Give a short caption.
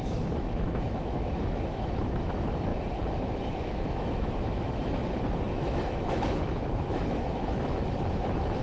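LHB passenger coach running through a station at speed, heard through an open coach window: a loud, steady rumble with wheels clattering over rail joints.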